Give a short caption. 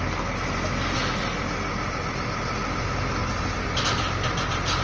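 Diesel container truck manoeuvring slowly with its engine running low and steady, a reversing alarm beeping repeatedly, and a few short hisses.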